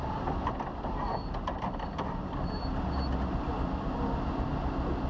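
Cross-country rally car's engine running at low speed, heard from inside the cockpit, with a few sharp clicks about one to two seconds in.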